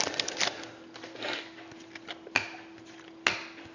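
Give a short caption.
Die-cut hockey trading cards being handled and flipped through by hand: scattered small clicks and snaps of card stock.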